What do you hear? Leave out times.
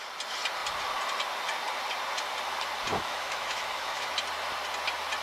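Steady rushing of air and ventilation noise in an airliner flight deck during the climb after takeoff, with a faint low hum underneath.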